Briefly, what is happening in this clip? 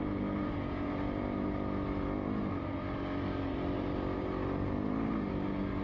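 KTM motorcycle engine running under way.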